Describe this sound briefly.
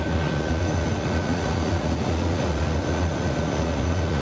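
Cabin noise of an Antonov An-38 in the passenger cabin: the twin turboprop engines and propellers keep up a loud, even drone, with a steady high whine riding over it.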